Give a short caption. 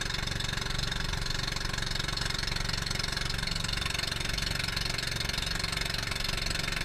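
Outrigger fishing boat's engine running steadily with an even drone.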